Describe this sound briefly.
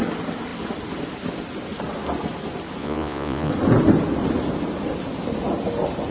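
Rolling thunder.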